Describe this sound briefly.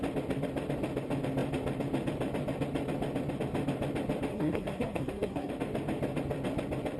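110 hp Case steam traction engine working against a brake, its exhaust chuffing from the smokestack in rapid, steady beats.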